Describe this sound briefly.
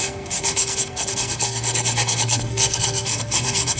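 Pencil scratching on lined notebook paper in many quick short strokes, shading in a drawing, over a faint steady hum.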